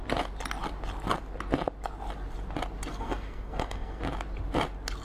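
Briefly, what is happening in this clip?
Close-miked biting and chewing of frozen jelly: dense, crackly crunching bites one after another.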